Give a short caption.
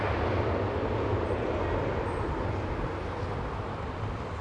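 Airbus A380-841's Rolls-Royce Trent 900 jet engines roaring as the airliner rolls out on the runway after touchdown, a heavy steady rumble.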